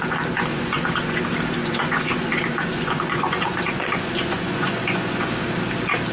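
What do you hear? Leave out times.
Rapid, irregular small clicks and crunches of a person nibbling at something held up to the mouth, over a steady low hum.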